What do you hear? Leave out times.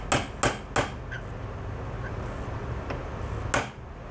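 Ball-peen hammer striking a pin punch to drive out a pin that has sat in place for 76 years.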